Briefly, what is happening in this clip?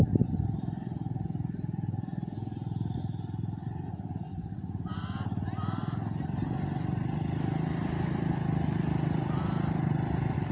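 Yamaha dirt bike's engine running steadily with a regular pulse, growing gradually louder as the bike comes up close.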